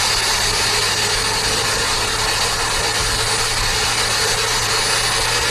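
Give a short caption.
Turbocharged Toyota Avanza driving at highway speed: a steady mix of engine, tyre and wind noise, with a thin high whistle above it.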